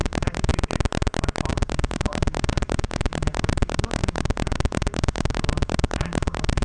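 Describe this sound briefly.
Loud, unbroken crackling noise made of rapid, evenly spaced clicks across the whole range: a distorted audio signal.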